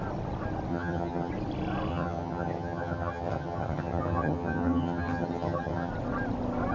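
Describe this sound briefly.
A large flock of waterfowl honking and calling continuously, many overlapping calls at once.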